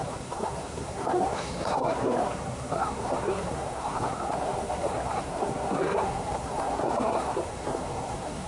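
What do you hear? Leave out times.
Shallow seawater splashing and sloshing in short, irregular bursts around a wading angler's legs.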